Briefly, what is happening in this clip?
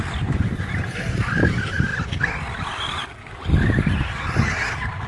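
Brushless electric motor of an Xray XB8 1/8-scale off-road RC buggy (4274 2200kv motor on a Hobbywing 150A ESC) whining as the car speeds up and backs off around the track.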